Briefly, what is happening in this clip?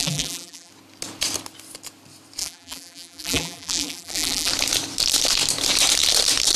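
Trading-card pack wrapper being torn open and crinkled by hand.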